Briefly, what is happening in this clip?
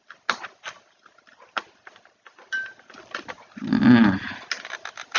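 Irregular plastic clicks, taps and small rattles from a phone holder being fitted and adjusted on a tripod head.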